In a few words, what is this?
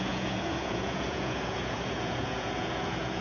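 skid steer loader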